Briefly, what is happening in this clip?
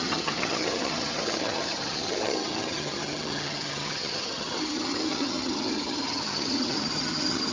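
Model railway Class 47 diesel locomotive running slowly along the track: a steady low hum from its electric motor with a faint rolling noise.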